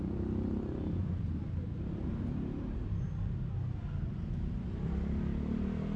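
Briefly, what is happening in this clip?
Street ambience of motorcycles, tricycles and cars with steady engine rumble, and people's voices in the background.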